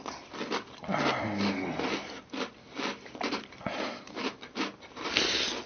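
Close-miked eating of cereal in milk: repeated crisp crunching and chewing, loudest in a longer noisy burst about five seconds in.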